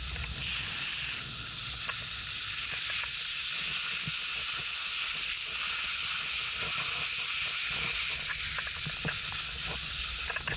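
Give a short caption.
Continuous hiss of skis sliding and carving over snow, mixed with wind rushing over the camera's microphone as an uneven low rumble.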